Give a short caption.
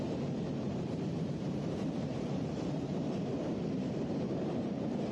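Freight train of open box wagons rolling past at close range.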